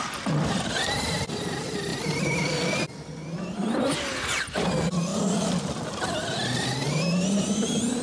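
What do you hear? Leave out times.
Traxxas XRT RC monster truck's brushless electric motor whining as it is driven hard on sand, its pitch rising and falling over and over with the throttle, with sharp knocks and sand spray from the paddle tyres.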